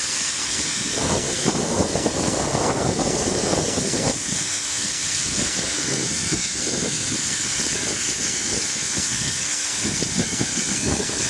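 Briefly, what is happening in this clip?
High-pressure washer set up for wet sandblasting (500 bar, 22 L/min).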